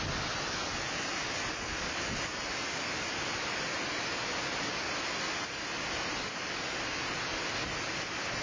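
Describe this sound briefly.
Hurricane Sandy's wind blowing through a large leafy tree: a steady, loud rush of noise, with gusts buffeting the microphone.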